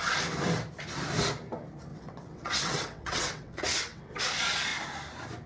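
A bench scraper scraping across a floured wooden tabletop in about six rasping strokes, gathering up leftover dough and flour.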